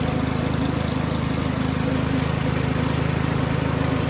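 A small engine running steadily at a constant speed: an even, low-pitched drone with a fast, regular pulse.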